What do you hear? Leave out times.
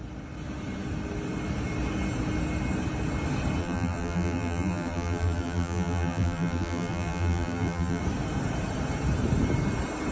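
Boeing 747 freighter's jet engines running close by: loud, steady engine noise with a low hum through it.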